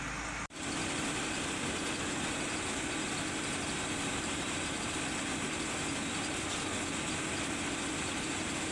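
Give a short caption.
MSRTC sleeper bus engine and road noise heard from the driver's cab, a steady drone while cruising on the highway.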